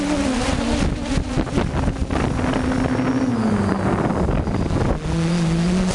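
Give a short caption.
DJI F450 quadcopter's motors and propellers whining, their pitch sliding up and down as the craft flips out of control, over a rush of air noise on the onboard microphone.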